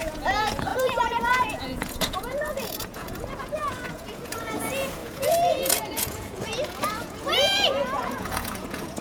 On the principal square of this town, sunday afternoon, young scouts are playing.